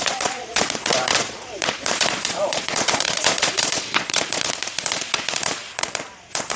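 Red Star firework fountain crackling: a fast, irregular run of sharp pops that thins out and grows fainter, then cuts off suddenly near the end.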